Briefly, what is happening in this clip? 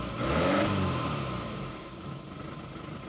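1988 Austin Maestro engine idling cold just off choke, running chuggy and uneven.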